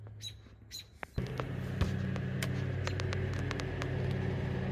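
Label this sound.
nestling birds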